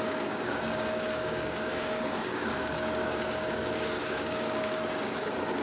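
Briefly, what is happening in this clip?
Vacuum cleaner running steadily with its brushroll turning on a rug: a held motor tone over a constant airy hiss, the tone dropping out briefly a few times.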